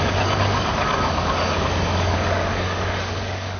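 ALCO diesel locomotive with a train: a steady low engine drone over a broad rushing rumble, fading and then cutting off near the end.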